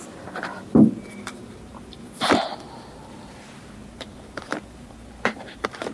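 Tarot cards being handled on a table: scattered soft taps and small clicks, with a duller thump about a second in and a short hissing sound a moment later.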